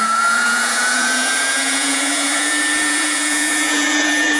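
CNC router spindle running with a steady rushing noise and a whine that climbs in pitch over the first two or three seconds, then holds steady.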